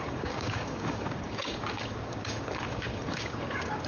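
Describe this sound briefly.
Hikers' footsteps on a steep rocky trail: boots stepping and scuffing on rock and dirt, heard as a scatter of irregular crunches and clicks over a faint background.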